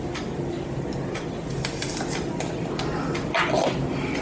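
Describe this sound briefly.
Small hard objects clicking on a glass counter as a metal vape atomizer and a plastic e-juice bottle cap are handled and set down.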